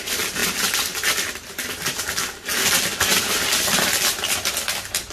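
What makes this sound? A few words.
plastic film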